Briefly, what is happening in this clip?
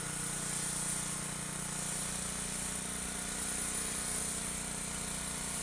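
Pressure washer spraying water hard against the house wall and window.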